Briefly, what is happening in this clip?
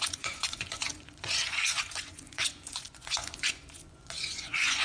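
Metal spoon mixing soft creamed butter in a glass bowl: irregular scraping and squishing strokes, with sharp clicks as the spoon strikes the glass.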